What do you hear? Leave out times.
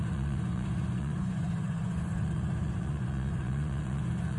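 Engine of a Ford E250 bucket-truck van idling steadily.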